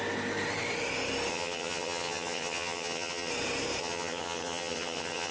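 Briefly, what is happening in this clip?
Table saw running with a steady whine while its blade rips a thin strip off the rounded edge of a length of wood. The sound of the cut changes several times as the wood is fed through.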